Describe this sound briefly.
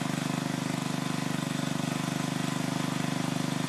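Lawn mower engine running steadily at an even speed, with no change in pitch or level.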